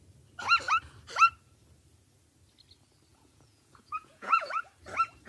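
Plains zebra barking: two short, high, yelping calls that sweep up in pitch, then a quick run of three or four more from about four seconds in, over a low rumble.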